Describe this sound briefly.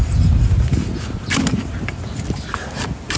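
A large flat hoof-trimming knife shearing through a donkey's overgrown hoof horn against a wooden block.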